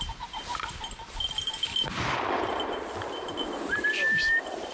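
A single shotgun shot about two seconds in, fired at a flushed pheasant, with a brief echo trailing after it. A short high tone follows about two seconds later.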